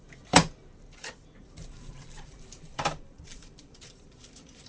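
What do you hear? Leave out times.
A few sharp knocks on a tabletop.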